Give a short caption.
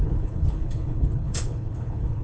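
KiHa 110 series diesel railcar running along the line, heard from inside its rear cab: a steady low rumble of engine and wheels on rail.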